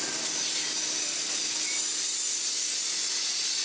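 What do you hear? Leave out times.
A freight train's lead locomotive, a BC Rail GE C40-8M diesel, sounds its horn in two long blasts as it approaches.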